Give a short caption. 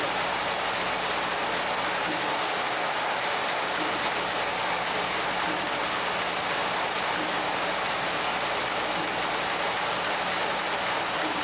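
Collated screw assembly machine running at speed, rated at 1800–2000 screws a minute, making a dense steady noise of screws being fed into plastic strips. A steady low hum runs underneath.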